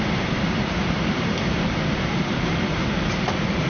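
Steady jet engine and cabin noise inside an airliner as it taxis on the ground, a low even rumble.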